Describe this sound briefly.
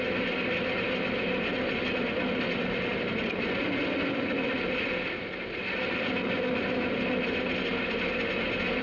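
Observatory dome shutter opening.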